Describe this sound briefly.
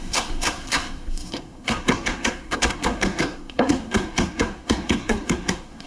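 Chef's knife chopping Italian parsley on a wooden cutting board: a few slow knocks.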